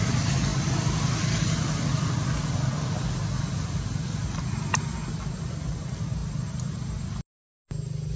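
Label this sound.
traffic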